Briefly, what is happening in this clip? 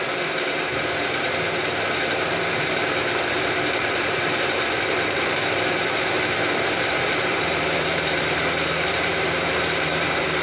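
Milling machine running.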